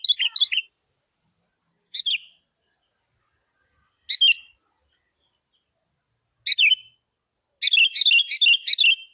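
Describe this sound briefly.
Sooty-headed bulbul (kutilang) singing loudly: bouts of quick, bright chattering phrases.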